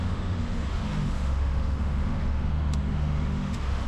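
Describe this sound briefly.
Refuse collection truck's engine running, its pitch rising and falling with the revs.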